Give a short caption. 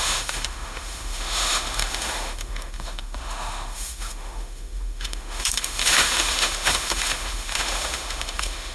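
Plastic vapor-barrier sheeting crinkling and rustling under someone crawling over it.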